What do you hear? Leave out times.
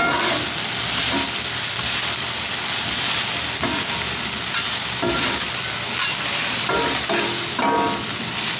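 Onions and butter sizzling on a hot flat-top griddle, with metal spatulas repeatedly clanking and scraping on the griddle plate as the onions are tossed.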